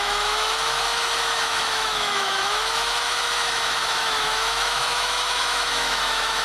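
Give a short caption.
Electric drill held in a 90-degree drill guide, boring into wood: a steady motor whine whose pitch dips slightly now and then under load.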